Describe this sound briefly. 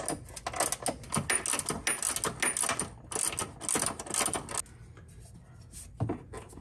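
Hand tools clicking and knocking on metal suspension hardware at the upper control arm mount.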